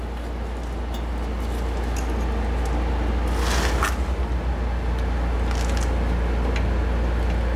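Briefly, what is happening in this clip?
Scattered clicks and light knocks of a brake caliper being worked onto its bracket over new pads and a drilled rotor, as it is pushed in to snap into place.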